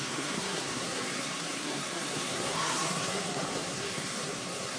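A steady low engine rumble, like a motor vehicle idling, with a brief faint high squeak about three seconds in.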